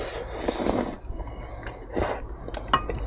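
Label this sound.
noodle slurping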